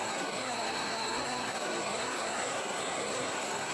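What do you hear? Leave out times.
Radio-controlled foam model airplane's motor and propeller whining in flight, heard right beside the propeller, over a steady rushing noise.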